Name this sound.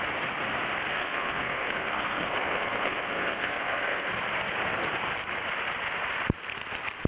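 waterfall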